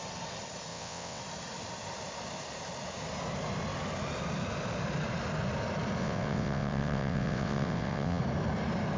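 Boeing 757-200's twin jet engines at high power for takeoff, a loud steady rush of jet noise. A deep rumble builds from about three and a half seconds in as the thrust comes up.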